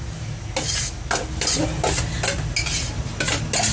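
Kitchen utensils clinking and knocking against cookware: about ten irregular sharp clicks, as when stirring or handling food in a pot, over a steady low hum.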